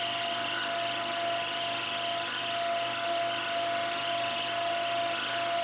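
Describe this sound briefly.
Milling machine spindle running with an end mill cutting a metal plate, a steady whine holding one pitch throughout.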